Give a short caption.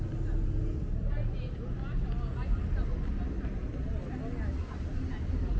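Busy city-street ambience: passers-by talking over a steady hum of traffic.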